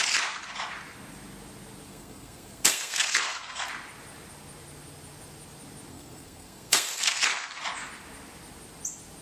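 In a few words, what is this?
rifle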